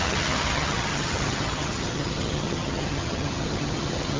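River water rushing steadily through a small dam.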